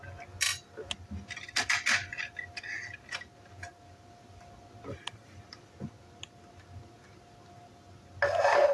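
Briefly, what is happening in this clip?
Small clicks, taps and rustles of plastic model train coaches being handled and set down on a tabletop.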